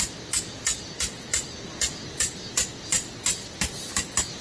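Tent peg being hammered into gravelly ground with a peg hammer: about thirteen sharp strikes, roughly three a second, the last two coming a little quicker.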